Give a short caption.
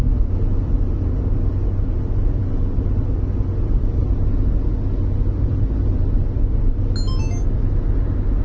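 Steady low road and engine rumble inside the cabin of a car cruising at highway speed.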